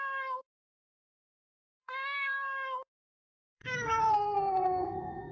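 Domestic cat meowing three times: two level meows of about a second each, then a longer one of about two seconds that falls in pitch. The calls are cut cleanly, with dead silence between them.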